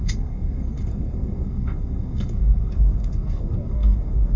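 Crunching and chewing of hard, oven-baked cornstarch chunks: scattered sharp little crunches every half second or so, over a steady low rumble.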